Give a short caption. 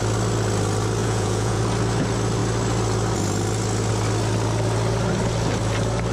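Diesel engine of a crawler track loader running steadily as the machine works.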